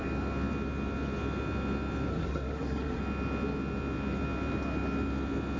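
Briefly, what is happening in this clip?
Airbus A320 cabin noise in the climb after take-off, heard inside the cabin: jet engines running with a steady rush of airflow and a few steady whining tones over a low rumble.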